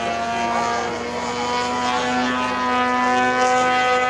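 Motor and propeller of a radio-controlled aerobatic model airplane in flight, a steady droning tone that gets louder and rises a little in pitch about two and a half seconds in.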